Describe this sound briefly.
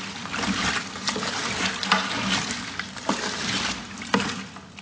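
A hand stirring live crawfish in a water-filled stainless steel sink: splashing water with many small clicks and rattles of shells.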